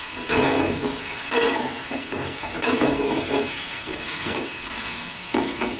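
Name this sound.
spatula stirring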